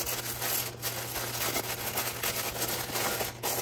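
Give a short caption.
Paper wrapping rustling and crinkling as a package is unwrapped by hand, with many small irregular crackles and scrapes.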